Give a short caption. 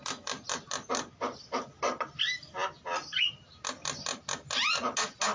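Caged jalak kebo mynas calling.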